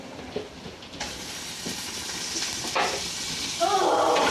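Pork chops sizzling as they fry in a covered pan. The sizzle starts about a second in, with a single sharp metal clank about three seconds in.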